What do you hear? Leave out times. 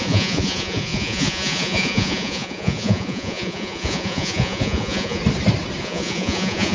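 Freight wagons loaded with long lengths of rail rolling past at close range: a steady rumble of wheels on track, broken by frequent irregular clacks and knocks from the wheels.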